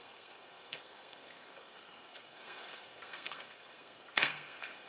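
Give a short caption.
A few faint clicks and small scrapes of a hand tool and fingers prying an old gasket out of a propane tank's valve fitting.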